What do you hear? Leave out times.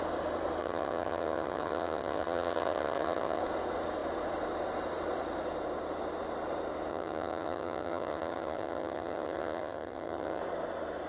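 Cummins 6CTA turbo-diesel straight-six of a Pistenbully PB 280 D snowcat running steadily under load as the machine climbs slowly up a steep slope through deep fresh powder.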